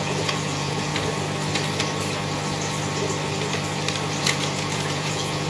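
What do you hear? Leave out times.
Aquarium pump running with water bubbling: a steady hum under a wash of bubbling, with scattered small clicks.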